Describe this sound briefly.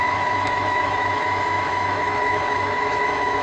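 Milling machine spindle running an 8 mm ball-nose end mill: a steady motor whine with a higher overtone.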